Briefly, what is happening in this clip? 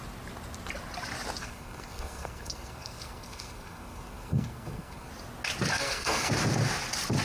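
Water splashing and sloshing in a stock tank as a horse paws into it with a front hoof.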